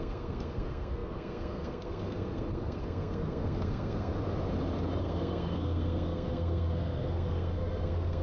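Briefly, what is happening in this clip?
Steady road and traffic noise heard while riding an e-bike along a city street, with cars running nearby and faint tones that slowly rise and fall.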